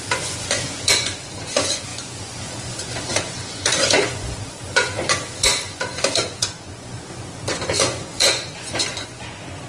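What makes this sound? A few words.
ladle stirring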